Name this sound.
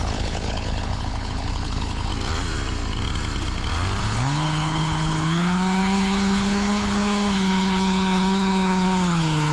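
chainsaw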